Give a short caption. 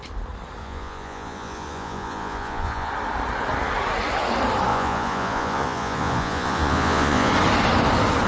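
A car passing close by on a wet road.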